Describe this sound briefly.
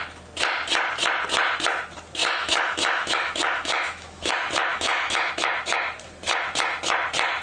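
Chef's knife chopping through a Korean radish onto a wooden cutting board, each stroke a crisp separate chop.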